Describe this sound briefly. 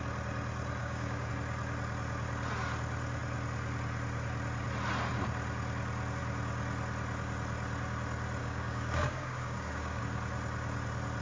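Case CX90 tractor's diesel engine idling steadily.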